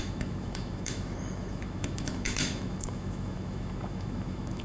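Small steel M3 hex cap screws clicking against the aluminium C-channel as they are picked from a pile and dropped into its holes: a scatter of light metallic clicks, the loudest about two and a half seconds in.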